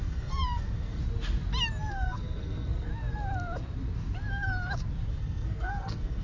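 Cat meowing repeatedly, about seven short meows that each fall in pitch, over a steady low rumble.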